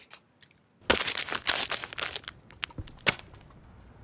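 Foil wrapper being crinkled and crumpled in the hands, a dense crackling run of about two and a half seconds starting about a second in, with a few sharp snaps near the end.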